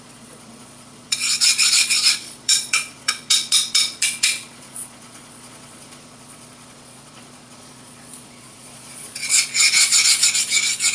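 Metal sand-funnel (chak-pur) being rasped with a metal rod, so that coloured sand trickles out in a thin stream: rapid runs of scraping strokes in two spells, with a pause of a few seconds between.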